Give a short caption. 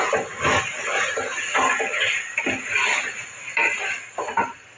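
Wooden spatula stirring and scraping a thick, sizzling onion-tomato masala in a pressure cooker pot.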